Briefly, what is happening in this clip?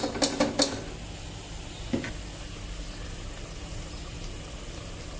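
Stovetop pressure cooker whistling.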